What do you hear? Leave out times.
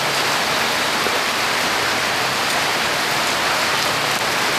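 Steady rain falling, an even hiss, with scattered sharp ticks.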